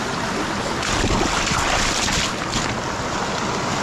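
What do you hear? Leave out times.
Steady rush of a small mountain creek running over rocks.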